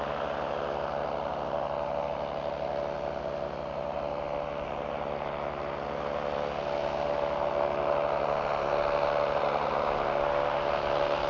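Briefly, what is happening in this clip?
Steady machinery noise from the apron around a parked Boeing 767 jetliner.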